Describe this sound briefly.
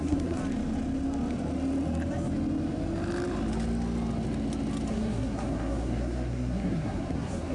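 A bus engine running as the bus pulls away and drives on.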